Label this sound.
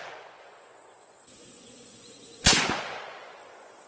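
rifle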